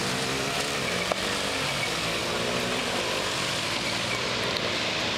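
Small motorbike engines running as they ride along at steady speed, over a constant rush of wind and road noise. There is one short click about a second in.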